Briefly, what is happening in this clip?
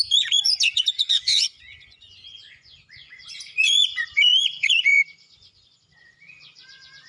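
Oriental magpie-robin singing loudly in rich, varied phrases of fast whistled notes.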